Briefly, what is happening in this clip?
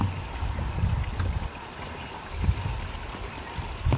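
Footsteps and handheld-camera handling noise while walking: uneven low thuds with a few light clicks.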